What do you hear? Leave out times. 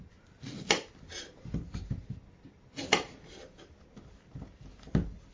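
A kitchen knife cutting the ends off a banana on a wooden cutting board, with a few sharp knocks of blade and board.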